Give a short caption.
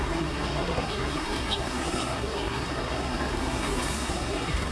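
Cabin noise of a Mitsubishi Kuda with a 1600 cc petrol engine, fitted with a Toyota Kijang 7K carburettor, cruising steadily at about 56 km/h: a constant engine drone mixed with tyre and road noise.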